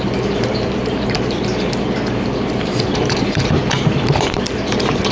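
Cat eating tuna from a plastic tub close to the microphone: faint wet chewing and smacking over a steady hiss, turning into louder irregular clicks and knocks about three and a half seconds in.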